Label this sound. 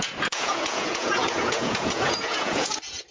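metal hammering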